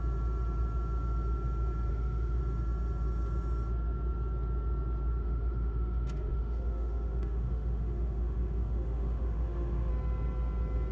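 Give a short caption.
Kubota skid steer's diesel engine running steadily under the cab, with a steady high whine over it, as the loader arms lift a pallet on the forks.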